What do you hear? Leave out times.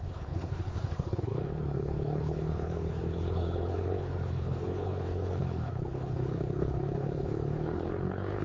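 Yamaha R15 V3's single-cylinder engine through an aftermarket Akrapovic exhaust, running while riding, its pitch climbing and falling a couple of times as the throttle is opened and closed.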